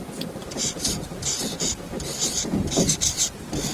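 Dry-erase marker writing on a whiteboard: a faint series of short pen strokes as digits are drawn.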